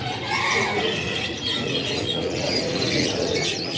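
Many caged canaries chirping and twittering at once, a dense tangle of overlapping high calls.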